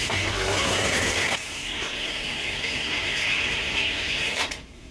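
Small electric motor and gearing of a radio-controlled toy construction vehicle whirring steadily. There is a sharp click about one and a half seconds in and another near the end.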